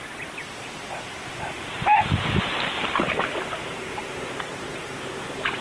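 Tall grass rustling and swishing as a dog and its walker push through it. About two seconds in there is one brief, loud, pitched call, followed by a second or so of busier rustling and trampling.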